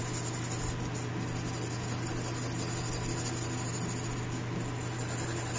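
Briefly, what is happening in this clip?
Graphite pencil shading on paper.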